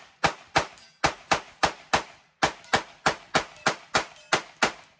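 Replica M1862 .58-calibre Gatling gun firing as its crank is turned by hand: a steady string of about twenty loud shots, roughly three a second, stopping shortly before the end.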